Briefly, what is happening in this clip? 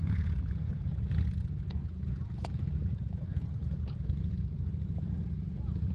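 Steady low rumble of dirt bike engines running.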